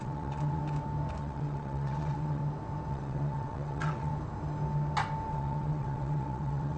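Steady hum with a high whine from the forge and its fire, and two sharp clicks about three and a half and four and a half seconds in, the second louder.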